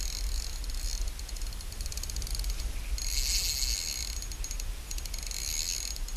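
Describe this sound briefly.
Spinning reel being cranked in short spells, a fast ticking whir, while a hooked bass is played in on light line. Heard over a steady low rumble.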